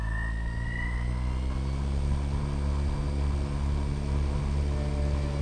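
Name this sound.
drone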